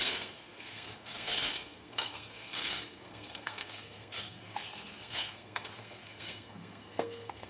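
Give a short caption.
Dry chana dal grains being pushed and scooped by hand across a steel plate, rattling and sliding on the metal in irregular short bursts.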